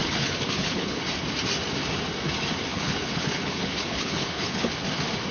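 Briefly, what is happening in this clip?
A long rake of bogie bulk-powder tank wagons rolling past close by: a steady rolling noise of steel wheels on rail, with a dense, continuous clickety-clack of wheels crossing rail joints.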